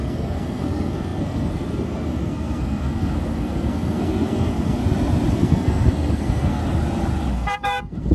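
A vehicle engine running with a dense rumble that grows a little louder after the midpoint, then a short car-horn toot near the end.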